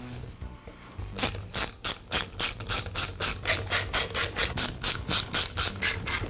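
Socket ratchet clicking steadily, about five clicks a second, as it backs out the cap screws of a finish nailer. The clicking starts about a second in.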